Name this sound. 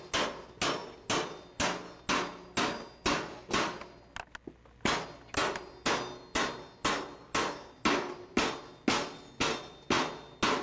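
metal banging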